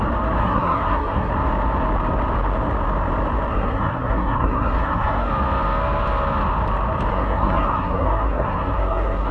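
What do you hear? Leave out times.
410 sprint car's V8 engine heard from the cockpit, revs rising and falling continuously as the car is driven hard around a dirt oval.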